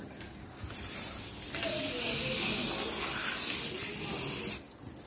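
Aerosol spray can hissing in one long continuous spray of about four seconds. It starts about a second in, gets louder about one and a half seconds in, and cuts off suddenly near the end.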